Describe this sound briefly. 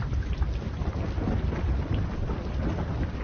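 Thunderstorm.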